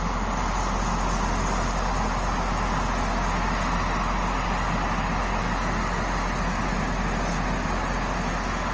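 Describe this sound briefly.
Automatic shrink-wrap packaging line running: the film cutting-and-sealing machine's steady mechanical noise with light repeated clicks.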